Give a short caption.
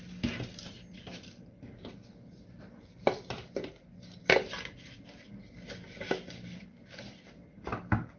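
A small hand trowel scooping potting soil out of a plastic bucket and tipping it into plastic flower pots: irregular scrapes, taps on the plastic rims and the rustle of loose soil pouring, with a few sharp knocks.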